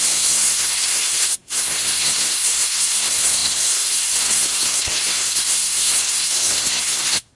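Aerosol parts cleaner spraying onto a wheel hub in a loud, even hiss. There is a short break under one and a half seconds in, then one long spray of about six seconds that cuts off abruptly.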